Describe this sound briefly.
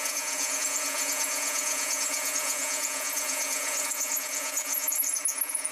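Drilling machine running with a twist drill cutting into an aluminium casting, drilling out the old damaged threads to size for a helicoil insert: a steady motor hum under a high, scratchy cutting noise.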